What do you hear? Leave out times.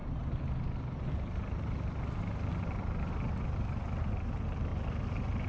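A small commercial fishing boat's engine running steadily at low speed as the boat motors away.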